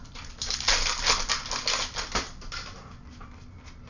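Trading cards being handled by hand: a quick run of crisp rustles and slides of card stock, busiest in the first half and tapering off.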